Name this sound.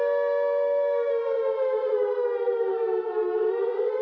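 siren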